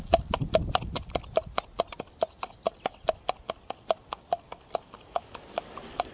Dyrehaven horseshoe waltzer
The Dyrehaven hosts a lot of very old trees, a flock of freely straying deer and some waltzer dancing horses.
Region Hovedstaden, Danmark